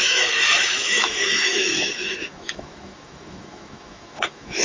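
X-Rite i1Pro 2 handheld spectrophotometer slid along its ruler across a strip of printed colour patches: a scraping hiss for about two and a half seconds, then a click. Another click comes near the end, and the scraping starts again as the next strip is scanned.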